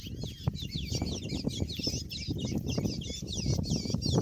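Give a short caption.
Many small birds chirping.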